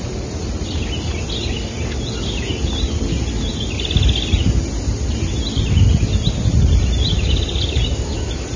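Birds chirping and calling repeatedly, short calls and quick trills, over a steady outdoor background. A low rumble underneath swells about six to seven seconds in.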